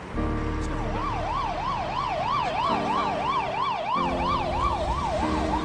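Ambulance siren sounding in quick up-and-down yelping sweeps, about three a second, starting about half a second in.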